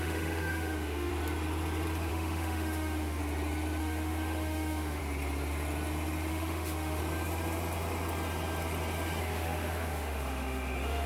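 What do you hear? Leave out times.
Crawler bulldozer's diesel engine running steadily with a wavering whine over its low drone.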